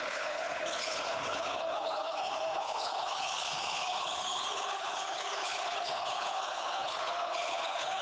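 Basketball bounced on the hardwood gym floor by the shooter at the free-throw line, over a steady din of voices in the hall.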